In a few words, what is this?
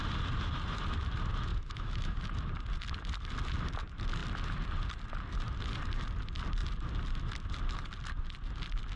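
footsteps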